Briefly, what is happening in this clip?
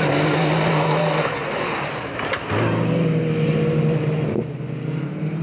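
Off-road rally 4x4 engines driven hard on a dirt stage.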